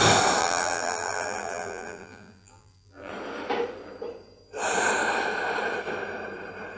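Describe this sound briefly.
A woman breathing slowly and audibly while holding a yoga stretch.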